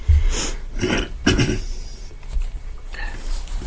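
A person's audible breaths and short throat noises: several brief separate bursts with quieter stretches between.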